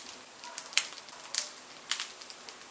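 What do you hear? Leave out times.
Crust of a freshly baked rye levain pain de campagne crackling as the loaf cools.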